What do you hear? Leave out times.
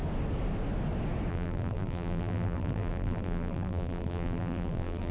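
Loud, steady rumble of wind and road noise from a car travelling at highway speed, heaviest in the low end.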